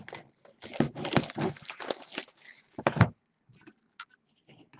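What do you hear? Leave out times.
Cardboard hobby box being torn open by hand, and plastic-wrapped trading-card packs crinkling and rustling as they are lifted out and set down in stacks.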